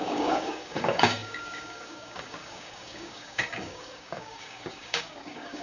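Metal pressure cooker and lid being handled on a wooden bench: scraping, then one sharp knock about a second in that leaves a brief metallic ring, followed by a few lighter clicks and clanks.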